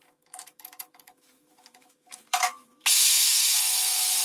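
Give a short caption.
Milling machine spindle running with an end mill cutting a groove in a metal cam part held in a vise: a steady hiss with a steady whine.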